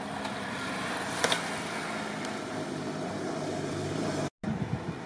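Motorcycle engine running steadily as it follows a cyclist through a bend, growing a little louder over the first few seconds, with a sharp click about one and a half seconds in. The sound drops out briefly near the end.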